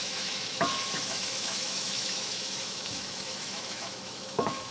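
Butter-and-flour roux sizzling steadily in a non-stick frying pan as a wooden spatula stirs it. The spatula knocks against the pan once about half a second in and three times near the end, the pan ringing briefly after some of the knocks.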